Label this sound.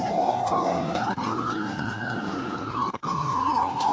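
siren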